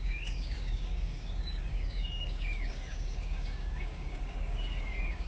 SOnidos de un amanecer en la Calera.
26 May 2013, ~05:00